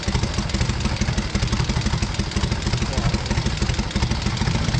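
Vintage V-twin motorcycle engine idling steadily with an even, fast firing beat.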